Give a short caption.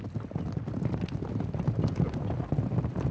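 Horses' hooves clattering on the ground, many quick hoofbeats overlapping.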